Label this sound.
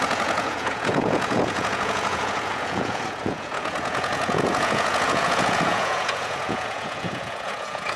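tractor engine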